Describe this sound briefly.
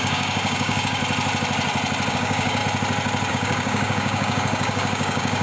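Petrol engine of a homemade mini tractor idling steadily, with an even fast firing pulse.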